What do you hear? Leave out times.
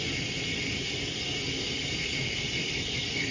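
Steam hissing steadily from a standing LMS 8F steam locomotive, with a steady high tone in the hiss.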